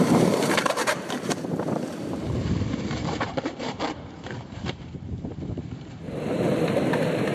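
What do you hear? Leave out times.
Skateboard wheels rolling over city pavement, a steady rumble that changes abruptly a few times.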